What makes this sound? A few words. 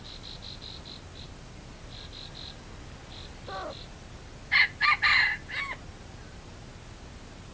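rooster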